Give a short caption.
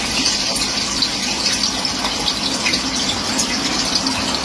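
Steady bubbling and splashing of water from an aquarium's aeration.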